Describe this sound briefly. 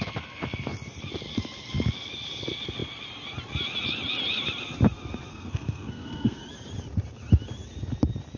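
The three brushed 550 electric motors and gear drives of a six-wheel-drive radio-control truck whining, the pitch rising and falling with the throttle. Irregular thumps and knocks run underneath.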